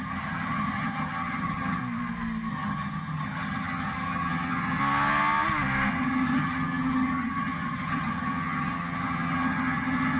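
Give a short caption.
Suzuki GSX-R sportbike's inline-four engine running under way at cruising revs, its pitch rising and falling gently with the throttle, with wind rushing over the bike-mounted camera.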